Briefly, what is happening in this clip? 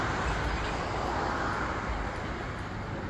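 City street traffic noise.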